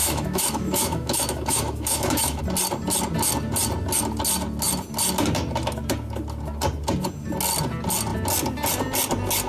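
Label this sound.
ratchet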